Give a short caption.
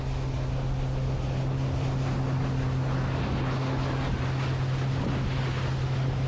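Small Boston Whaler's outboard motor running at speed, a steady low hum over the rush of wind and water against the hull.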